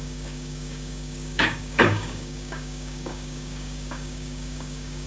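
Two sharp knocks about half a second apart, then a few faint footsteps on a floor as two men walk into a room. Under them runs a steady hum on the old soundtrack.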